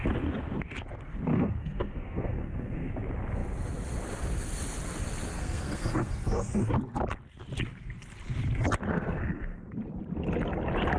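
Wind buffeting the microphone of an action camera over rushing surf as a stand-up paddleboard rides a wave, with sharp splashes and knocks a little past the middle. Near the end the camera goes underwater and the sound turns to muffled bubbling.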